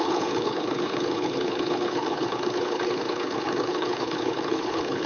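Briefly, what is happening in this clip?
Benchtop drill press running steadily, spinning a purpleheart screwdriver handle while a paper towel is held against it to rub on a CA-glue finish.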